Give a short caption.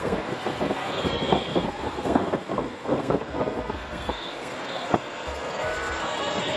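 Busy city road traffic: a steady hum of engines and tyres with short car and motorbike horn toots throughout.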